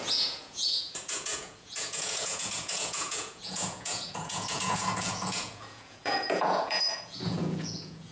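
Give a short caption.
A homemade corrugating machine rolling a corrugated-iron sheet into a curve: its gears and rollers clatter with irregular clicks and rattles.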